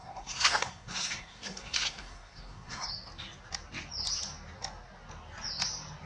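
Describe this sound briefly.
A small bird chirping over and over.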